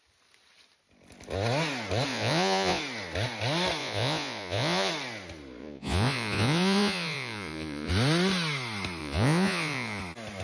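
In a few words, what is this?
chainsaw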